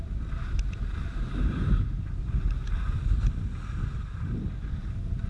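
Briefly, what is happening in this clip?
Wind buffeting the microphone while snowboarding at speed.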